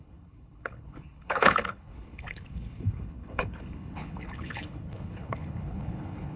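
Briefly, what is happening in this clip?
Water sloshing and splashing in a plastic tub as a hand rummages in it, in irregular bursts.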